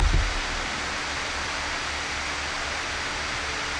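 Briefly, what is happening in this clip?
Steady background hiss from the microphone.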